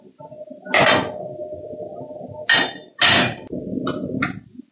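Clunks and knocks from a mechanical gumball vending machine during a test purchase: a loud knock about a second in with a steady hum after it, two more loud clunks around three seconds in, then lighter knocks near the end.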